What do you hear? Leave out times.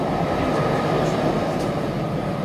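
Steady running noise of a passenger train heard from inside the carriage as it travels at speed: a continuous rumble of the wheels on the rails, with an engine hum under it.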